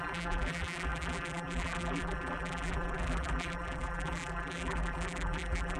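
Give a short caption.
Heavy wind buffeting on the microphone of a camera mounted on a light aircraft's wing, mixed with the drone of aircraft engines, as the plane rolls along the runway.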